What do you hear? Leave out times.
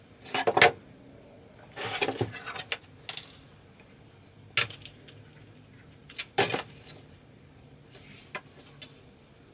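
Tools, a ruler and masking tape being handled on a worktable: scattered sharp clicks and knocks as things are picked up and set down, with a few longer rustles, and quiet gaps in between.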